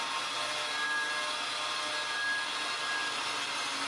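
Electric angle grinder's abrasive disc cutting through steel mounting points: a loud, steady grinding hiss with a faint high whine.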